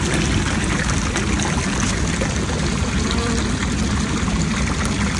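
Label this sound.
fountain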